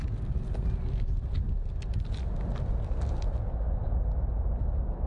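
Four-engine jet airliner's engines heard from afar, a loud deep rumble, with wind crackling on the microphone. The upper hiss and crackle drop away about three seconds in.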